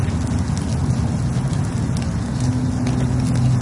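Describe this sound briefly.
Pinyon juniper wood fire crackling under steaks sizzling on a stainless-steel grill grate, with a steady hiss and a patter of small crackles as juices drip onto the flames. A faint low hum comes and goes in the background.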